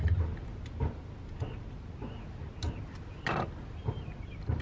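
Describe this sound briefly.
Scattered small clicks and light metallic clinks as tiny Torx screws are worked out of a sat nav's circuit board with tweezers and a driver and dropped into a small pot of screws.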